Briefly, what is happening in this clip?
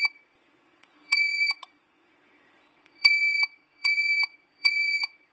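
Buzzer of a universal car keyless-entry and alarm kit beeping in answer to presses of its remote key fob.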